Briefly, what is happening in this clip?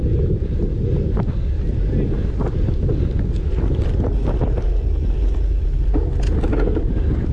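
Steady heavy wind rumble on the microphone of a camera riding on a cyclocross bike at race pace, with scattered clicks and knocks over rough ground.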